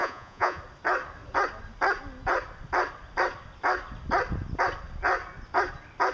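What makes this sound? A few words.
dog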